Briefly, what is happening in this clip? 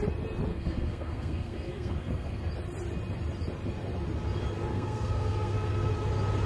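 Loaded freight train of covered hopper cars rolling by, a steady clatter of wheels on rail.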